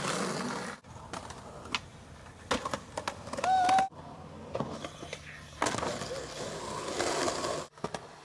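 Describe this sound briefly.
Skateboard wheels rolling on concrete, broken by several sharp clacks of the board popping and landing. The sound cuts abruptly between several short clips.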